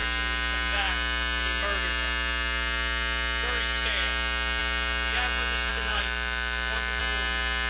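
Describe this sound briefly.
Steady electrical mains hum with many overtones, filling the audio feed: a fault in the livestream's sound. A faint voice is just audible underneath it.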